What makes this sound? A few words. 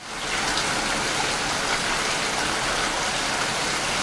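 rain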